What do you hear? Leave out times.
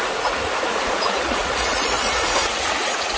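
Shallow river water rushing steadily over the bed, with water splashing around a wader's legs.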